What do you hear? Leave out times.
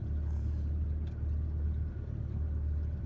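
Steady low engine rumble, as from a running vehicle or boat motor.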